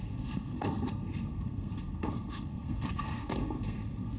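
Tennis balls struck with rackets in a rally on a clay court: two sharp hits from the near player, about a second in and about three and a half seconds in, with fainter hits from the far end of the court between them.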